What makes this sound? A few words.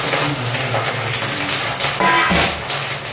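frying oil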